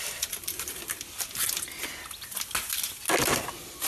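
A single sharp click, then a moment later a short rustling clatter as the Flow Frame's thin metal wires are picked up and handled.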